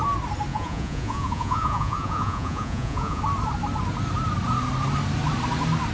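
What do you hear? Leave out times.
Zebra dove (perkutut) cooing.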